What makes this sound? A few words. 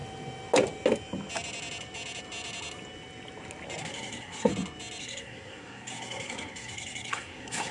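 electrofishing gear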